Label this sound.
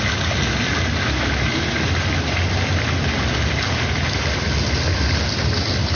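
fountain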